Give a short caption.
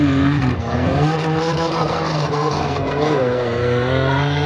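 Suzuki Samurai with a swapped-in BMW engine revving hard under acceleration, its pitch repeatedly climbing and falling through the revs.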